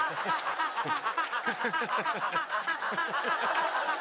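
Studio audience laughing loudly, many voices overlapping in a steady run of short bursts, with performers on stage laughing along.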